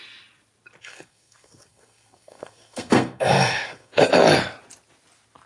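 Right after a swig of straight liquor from the bottle, a man lets out two harsh, raspy coughing exhales about three seconds in, each under a second long and a fraction of a second apart.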